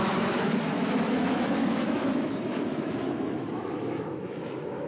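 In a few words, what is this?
jet aircraft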